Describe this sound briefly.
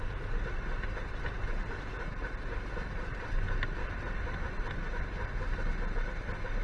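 Go-kart's former dirt-track racing engine running under way, heard from on board the kart.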